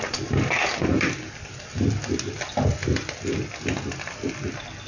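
Chicken curry gravy being poured and scraped from a plastic bowl onto rice in a pan: a couple of sharp clacks about a second in, then a run of soft low thuds as the gravy drops onto the rice.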